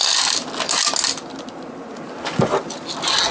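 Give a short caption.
Small screws and a steel PC case being handled while a power supply is screwed in: irregular sharp metallic clicks and clinks, with a few louder rustling scrapes.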